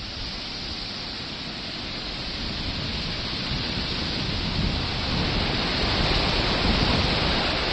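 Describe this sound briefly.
Water pouring over an erosion-control dam's spillway and splashing onto the rocks below.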